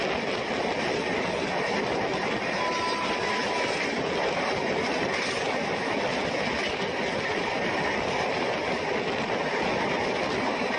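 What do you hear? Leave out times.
Express passenger train running at speed, heard from an open coach doorway: a steady rumble and rush of wheels on rails mixed with wind noise.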